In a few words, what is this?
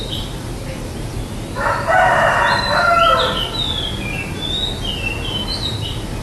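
rooster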